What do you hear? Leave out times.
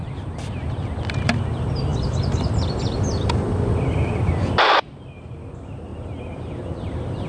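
Songbirds chirping over a low outdoor rumble.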